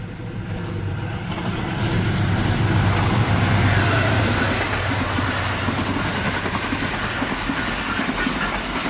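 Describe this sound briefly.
Diesel-electric locomotive hauling a passenger express through at speed.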